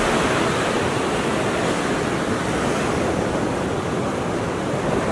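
Steady wash of ocean surf with some wind, an even hiss with no single event standing out.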